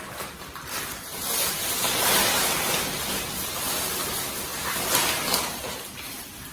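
Thin plastic shopping bags rustling and crinkling as they are handled and lifted out, loudest around the middle.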